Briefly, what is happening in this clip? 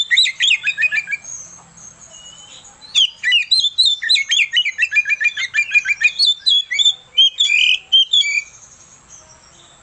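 Oriental magpie-robin singing.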